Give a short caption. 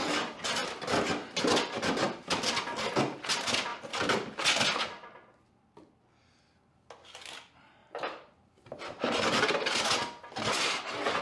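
Hand plane taking rapid strokes over a glued-up wooden table top to flatten it: a dense rasping of blade on wood in two long runs.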